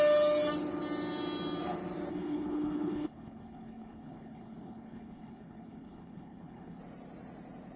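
SEMAC SM 1325 CNC router's spindle running with a steady high whine while routing a sheet panel. The whine drops in level after about a second and cuts off abruptly about three seconds in, leaving a much quieter steady hum.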